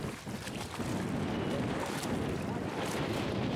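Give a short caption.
Wind buffeting the microphone.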